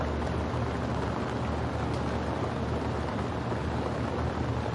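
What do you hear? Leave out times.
Steady rain falling, an even hiss of drops with a low, steady rumble beneath.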